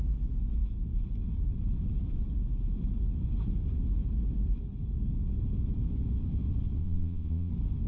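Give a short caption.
Airbus A319 jet engines at takeoff thrust, heard inside the cabin, with a steady deep rumble from the wheels rolling along the runway through the takeoff roll and into lift-off. A faint high steady whine from the engines sits over the rumble.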